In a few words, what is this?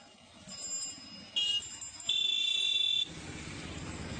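alarm tone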